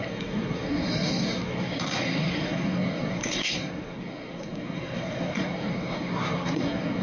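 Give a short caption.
Metal cutlery clinking on a ceramic dinner plate.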